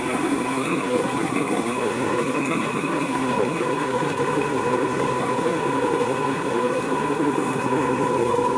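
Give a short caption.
Tractor engine running steadily, driving a 30 kVA three-phase PTO alternator.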